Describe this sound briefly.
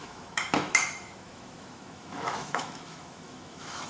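A steady rushing noise with a low hum. After a brief cut to silence, several sharp knocks and clinks of dishware on a wooden cutting board follow.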